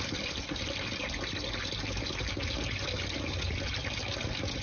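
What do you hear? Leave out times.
Steady sound of running water in a garden turtle pond.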